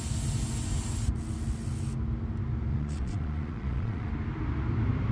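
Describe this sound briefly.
Repeated bursts of hissing spray, about seven of them, each starting and stopping sharply, over a steady low hum.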